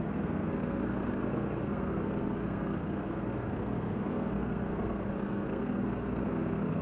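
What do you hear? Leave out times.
Husqvarna LTH 174 lawn tractor and a towed ATV flail mower running steadily while cutting grass: a continuous engine drone that holds an even speed throughout.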